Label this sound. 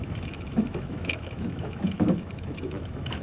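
outboard motor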